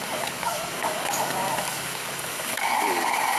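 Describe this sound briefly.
Wild turkey gobbling several times, a rapid rattling call.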